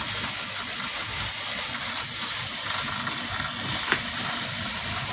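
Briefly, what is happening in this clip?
A steady hiss of background noise.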